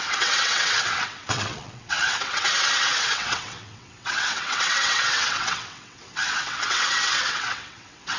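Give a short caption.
Cordless battery-powered rebar tying tool tying one rebar crossing after another.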